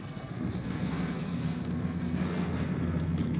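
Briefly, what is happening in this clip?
Transport aircraft engines droning with a loud rush of wind, as heard during a parachute jump from the aircraft's door.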